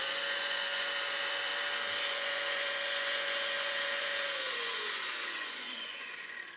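Brushless motor and drivetrain of a 1/14-scale Jetwood RC truggy spinning its wheels at full throttle, with the throttle limit stuck at 70%. It gives a steady high whine that holds for about four and a half seconds, then falls in pitch and fades as the wheels coast down.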